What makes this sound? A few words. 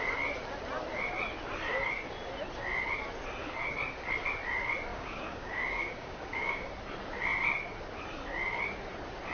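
frog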